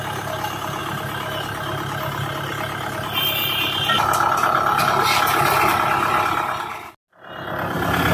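Tractor diesel engine idling steadily, cutting out to silence for a moment about seven seconds in.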